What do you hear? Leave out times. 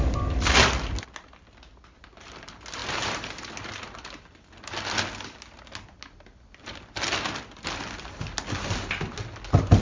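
Clear plastic vacuum-storage bags crinkling as they are handled.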